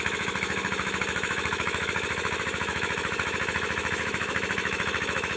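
A small engine running steadily with a fast, even beat and no change in speed.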